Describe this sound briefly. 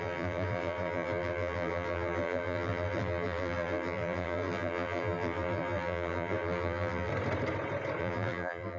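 Electric sewing machine running steadily, stitching appliqué fabric with a rapid needle action.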